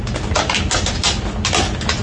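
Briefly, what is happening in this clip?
Mylar food-storage bag crinkling as hands gather and straighten its top edge inside a plastic bucket.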